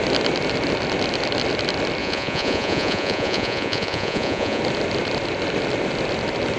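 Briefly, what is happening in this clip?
Steady wind rush on a motorcycle-mounted camera at riding speed, with the motorcycle's engine and tyre noise running underneath.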